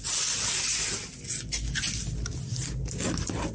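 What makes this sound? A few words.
bubble wrap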